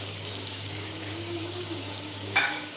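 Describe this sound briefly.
Chicken, onion and potato sizzling as they stir-fry in a wok, a steady hiss under a low hum that comes and goes.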